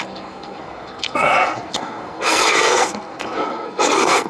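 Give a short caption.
Chewy cold noodles slurped into the mouth.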